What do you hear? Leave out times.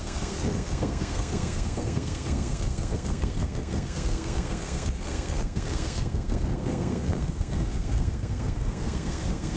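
Loud, steady wind noise buffeting the microphone, mixed with engine and road noise from a vehicle travelling along a paved road.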